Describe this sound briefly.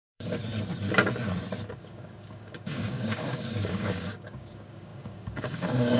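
Power drill running in three bursts.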